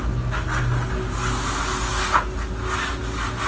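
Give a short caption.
Gloved hands rubbing grout across a mosaic of tiles, a string of repeated scrubbing and scraping strokes.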